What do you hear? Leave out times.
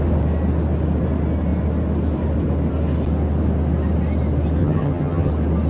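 Steady airliner cabin noise of a Boeing 737 in cruise: a deep, even drone of engines and rushing air.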